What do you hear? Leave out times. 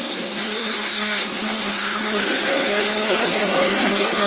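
A pack of 85cc two-stroke racing motorcycles at full throttle through a bend, several engines overlapping with their pitches rising and falling as the riders accelerate.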